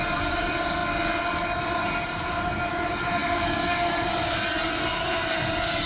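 DJI Mini 2 quadcopter hovering, its propellers giving a steady buzz made of several held tones.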